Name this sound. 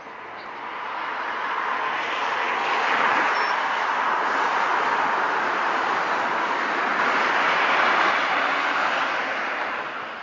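vehicle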